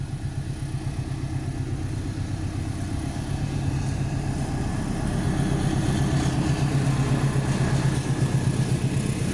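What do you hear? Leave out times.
A KAI diesel-electric locomotive approaches and passes close by.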